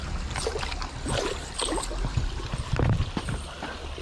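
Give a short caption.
A small hooked gar splashing and thrashing at the water's surface in irregular bursts, with scattered sharp knocks.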